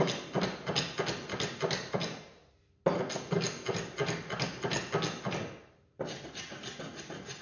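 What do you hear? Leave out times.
Japanese hand plane (kanna) working along a board's edge to cut a chamfer, in quick short strokes.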